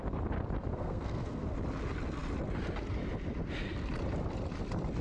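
Wind buffeting the microphone of a mountain biker's camera on a fast descent, a steady low rumble, with the tyres rattling and crunching over a dirt trail.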